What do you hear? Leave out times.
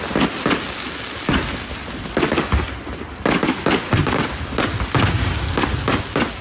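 Aerial fireworks display.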